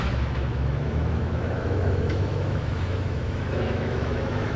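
Off-road competition truck's engine running under load as it drives through a creek, a steady low drone that swells a little in the middle.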